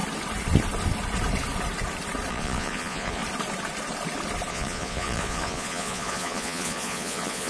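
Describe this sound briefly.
Small mountain stream running over rocks, water trickling and splashing steadily through little cascades into a shallow pool.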